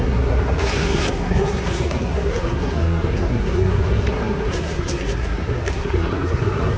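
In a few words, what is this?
road traffic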